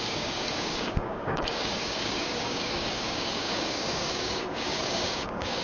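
Steady din of an underground-style station platform with electric trains standing at it, their equipment running. Two short sharp clicks come about one to one and a half seconds in.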